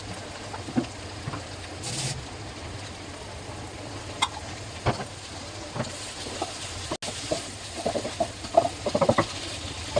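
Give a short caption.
Onions and egg stir-frying in a nonstick wok: a sizzle.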